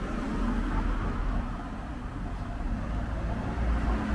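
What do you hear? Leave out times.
Street traffic noise: a steady low rumble.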